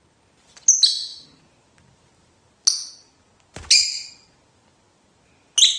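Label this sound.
lovebird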